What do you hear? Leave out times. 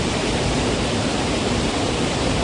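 Rushing water of a small irrigation ditch swollen with muddy flood water, a steady, even rush.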